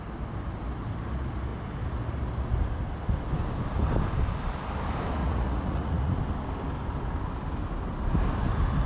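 Outdoor city street ambience: a steady low rumble with a hiss above it, and a couple of faint knocks.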